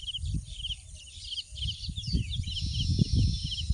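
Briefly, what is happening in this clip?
Outdoor rural ambience.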